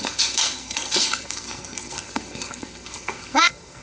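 A dog licking and smacking its lips over a treat, a string of soft wet clicks. About three and a half seconds in, a brief sharp squeal rising in pitch, the loudest sound.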